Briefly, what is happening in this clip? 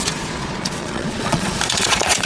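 Handling noise from the phone that is recording.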